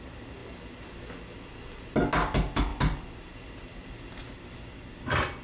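Kitchenware clattering: a quick run of five or six clinks and knocks about one and a half seconds in, and one more sharp knock near the end.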